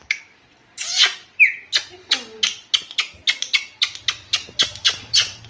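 Pet parrot squawking: about half a second in, a loud harsh call and a short falling call, then a fast run of short, sharp squawks several times a second. The parrot is agitated.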